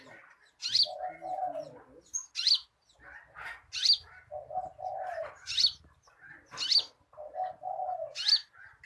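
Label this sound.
songbird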